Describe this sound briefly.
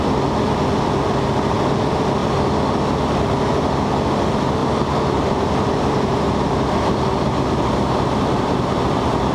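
Westland Lysander's nine-cylinder radial engine and propeller running steadily at high power during takeoff and climb-out, heard from inside the cockpit.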